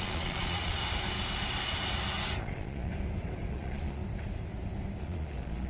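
EP1M electric locomotive standing close by with a steady low hum, overlaid by a loud hiss of air that cuts off abruptly about two seconds in and starts again about a second and a half later.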